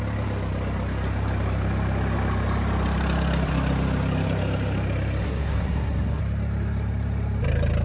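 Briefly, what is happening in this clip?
1927 Farmall Regular tractor's four-cylinder engine running as the tractor is driven, its pitch rising and falling as it moves. The engine's carburetor mixture has just been fine-tuned for a smoother run.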